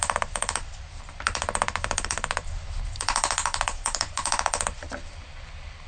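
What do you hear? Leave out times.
Wooden rice spoon patting an upturned pinch pot of red terra cotta air-dry clay, paddling its outside into shape.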